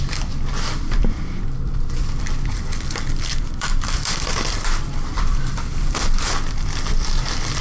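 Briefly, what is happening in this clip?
Packaging of a hockey card box being opened by hand: wrapping crinkling and tearing, and cardboard rubbing and knocking as the outer box is cut and lifted off, in scattered bursts over a steady low hum.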